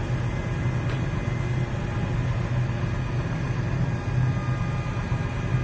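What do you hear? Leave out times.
Heavy diesel engine of a tracked rotary piling rig running with a steady low drone.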